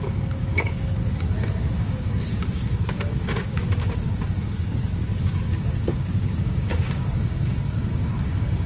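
Steady low rumble of street traffic, with a few light clicks from chopsticks on the dishes.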